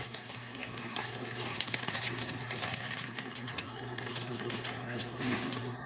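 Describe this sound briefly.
Hot water pouring in a steady stream from a kettle into a pan of tomato-based chicken stew, splashing into the sauce.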